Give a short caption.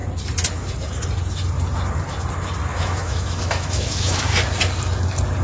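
Scattered light clicks and taps of bolts being fitted by hand into the front axle shaft's flange, over a low steady hum.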